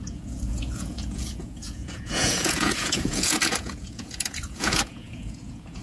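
A person chewing and crunching food, with a run of crunches in the middle and another a little later.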